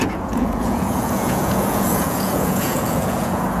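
Steady motor-vehicle rumble with a low, even hum.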